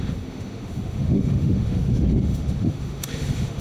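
Low, steady rumble of city street traffic, with wind on the microphone.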